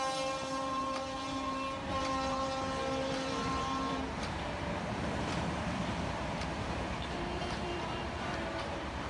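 A train horn sounds in one long, steady blast that cuts off about four seconds in, followed by the loud, even noise of the train running, with scattered clicks.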